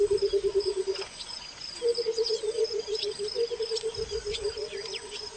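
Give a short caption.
Burchell's coucal giving its bubbling 'water-bottle' call.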